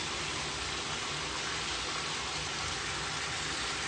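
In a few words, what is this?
frying pork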